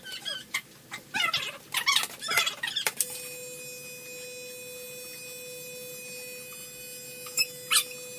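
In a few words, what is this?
hair clippers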